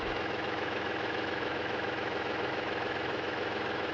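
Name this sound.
vehicle engine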